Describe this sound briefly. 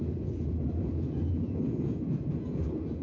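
Interior of a Taiwan Railways Chu-Kuang Express passenger coach running along the line: a steady low rumble of wheels on track, with scattered light clicks and rattles.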